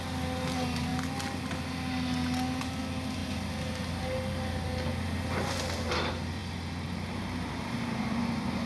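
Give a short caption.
Volvo 210 excavator's diesel engine running steadily with a faint whine, as the bucket and thumb grab and crush brush. Branches crack and snap sharply several times.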